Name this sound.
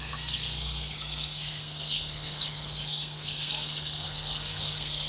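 chirping chorus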